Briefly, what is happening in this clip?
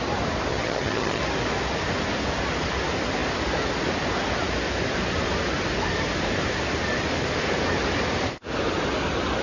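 Steady rushing of falling water from the Sai Yok Noi waterfall.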